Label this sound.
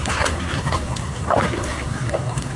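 dog splashing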